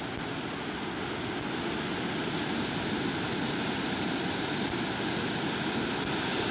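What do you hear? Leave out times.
Ocean surf washing over and around rocks at the foot of sea cliffs: a steady rushing noise that swells a little, with a few small clicks.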